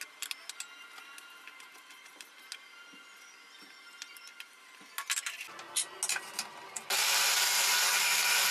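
A knife tapping faintly on a wooden cutting board as raw chicken breast is cut into chunks. About three-quarters of the way in, a small electric food processor starts suddenly and runs steadily, mincing the chicken.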